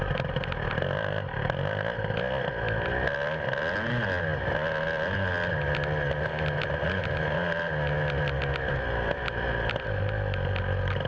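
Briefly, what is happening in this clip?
Beta 300RR two-stroke enduro motorcycle engine running hard on a dirt track, its pitch rising and falling continually with the throttle. Many small knocks and rattles run through it.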